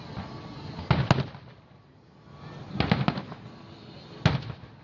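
Aerial fireworks shells bursting in a display: two bangs about a second in, a quick cluster of bangs around three seconds in, and another bang near the end.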